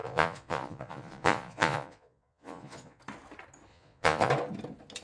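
Dismantled angle grinder parts being picked up and set down in an aluminium tray: a run of short metal knocks and clatters. It is busiest near the start and again toward the end, with a brief lull in the middle.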